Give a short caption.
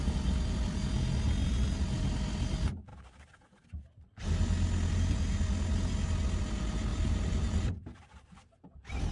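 Drill spinning a rubber decal-eraser wheel against a pickup's painted body panel, stripping pinstripe adhesive.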